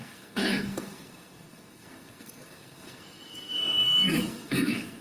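A person coughing sharply about half a second in, and coughing or clearing their throat again twice near the end. Just before the later coughs, a steady high tone sounds for about a second.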